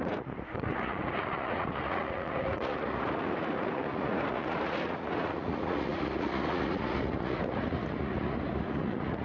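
Airbus A330-300 twin-jet airliner on final approach with its landing gear down, passing low overhead: a steady jet engine rush that grows louder about half a second in, with wind buffeting the microphone.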